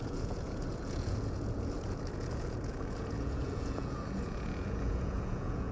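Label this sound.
ice chopping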